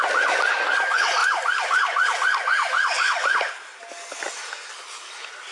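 Emergency vehicle siren sounding a fast yelp, rapid rising-and-falling sweeps about three or four a second, which cuts off about three and a half seconds in.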